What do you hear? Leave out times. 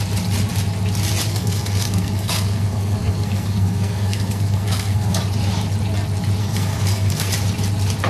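Fried-chicken stall kitchen: a steady low hum with frying oil sizzling underneath, broken by a few sharp clicks and taps of metal utensils such as tongs and a seasoning shaker.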